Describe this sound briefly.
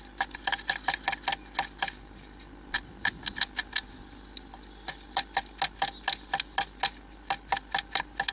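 Blue tit pecking at the wooden wall of a nest box.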